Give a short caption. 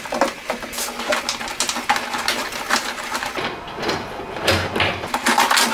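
Irregular clicks, knocks and rattles of plastic and metal parts as a BMW E30 dashboard is taken apart by hand, with trim screws being undone and plastic pieces handled and set down.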